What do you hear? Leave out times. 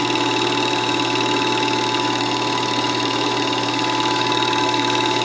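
Film projector running steadily: a constant mechanical whirr with a few held tones.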